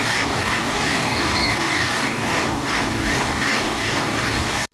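Steady outdoor hiss with a few faint bird chirps and soft scraping of loose soil as earth is dug out of a rabbit burrow. The sound cuts out abruptly for a moment near the end.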